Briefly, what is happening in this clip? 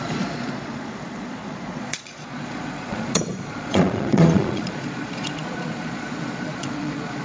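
Sharp metallic clicks and clinks of steel drum-brake shoes and small hardware being handled and knocked together on a workbench.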